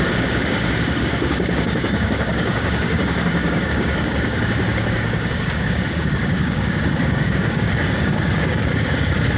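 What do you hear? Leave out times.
Chinook tandem-rotor helicopter hovering low, its rotors beating in a fast, even thump over a steady high whine.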